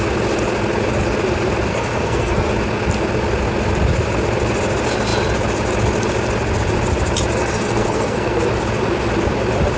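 Steady low hum and hiss with a few faint clicks.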